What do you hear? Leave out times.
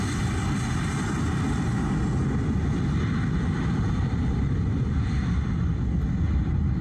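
Airbus A321-231's IAE V2500 turbofan engines at takeoff thrust during the takeoff roll.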